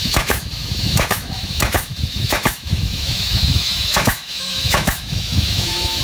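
Red ZSK pneumatic nailer, fed by an air hose, firing nails into a wooden rail: about nine sharp shots at irregular spacing, several in quick pairs, over a steady hiss.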